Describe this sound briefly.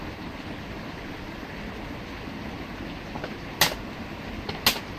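Steady rushing of stream water, broken by sharp clicks.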